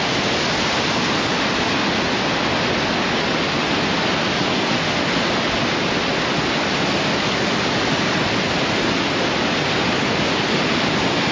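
Velo de Novia waterfall pouring in full rainy-season flow, a loud, steady rush of water heard close up in its spray.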